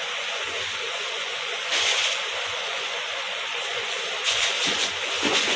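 Saree fabric rustling as it is unfolded and held up, in two brief louder spells about one and a half seconds in and again past the middle, over a steady background hiss.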